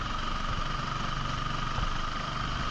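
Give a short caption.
14 hp rental kart engine running under racing load, its pitch shifting up and down with the throttle.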